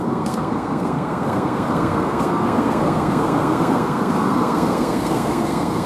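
Road traffic on the bridge's carriageway: a steady hum of car engines and tyres on the road surface, swelling slightly midway as vehicles pass.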